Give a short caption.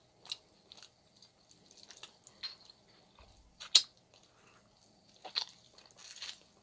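Close-miked eating sounds of glazed ribs and oxtails taken by hand off the bone: irregular wet chewing and biting clicks and smacks.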